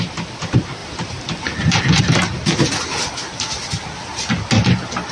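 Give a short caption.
A red fox and a cat scuffling in play on hay and a wooden kennel box. Several bursts of rustling, scrabbling paws and knocks.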